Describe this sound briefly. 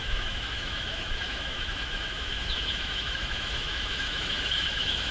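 Outdoor ambience: a steady high-pitched drone with a few brief faint chirps, over a low rumble.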